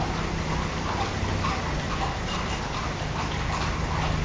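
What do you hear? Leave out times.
Horses' hooves clip-clopping on a paved street, many strikes in quick succession, over the low steady running of a vehicle engine.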